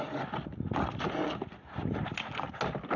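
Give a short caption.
A quick run of knocks, clicks and scraping rubs close to the microphone, handling noise.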